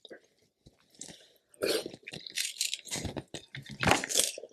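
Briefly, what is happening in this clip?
Close-miked wet chewing, sucking and lip smacks as king crab leg meat is eaten, heard as irregular sharp clicks and squelches.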